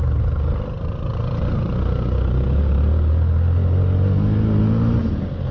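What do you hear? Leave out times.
Motorcycle engine pulling at low revs over a rocky dirt trail, the throttle opened and eased off in stretches.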